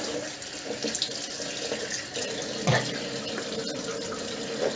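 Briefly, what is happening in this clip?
Bathroom tap running water into a sink.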